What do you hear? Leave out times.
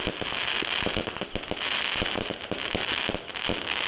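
Fireworks bursting overhead: a dense, irregular run of sharp cracks and pops over a steady crackle.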